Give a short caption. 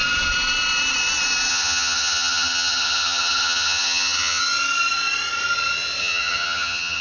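DJI Avata quadcopter's motors and ducted propellers, a steady high-pitched whine.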